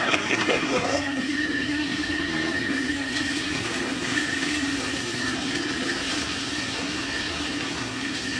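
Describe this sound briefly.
A car engine running steadily.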